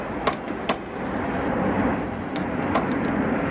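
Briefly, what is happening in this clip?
City street traffic: vehicles driving past one after another, the noise swelling and fading with each pass.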